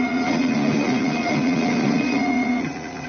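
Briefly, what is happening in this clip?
Sirona CEREC 3D milling machine grinding a dental crown block with two water-cooled burs.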